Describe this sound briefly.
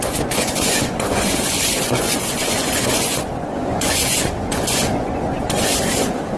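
Stick (arc) welder tack-welding steel tubing: the arc crackles and sizzles in bursts.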